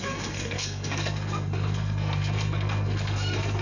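Radio-controlled toy excavator's electric motors and gearing whirring steadily as the arm and bucket move, with scattered clicks and rattles throughout.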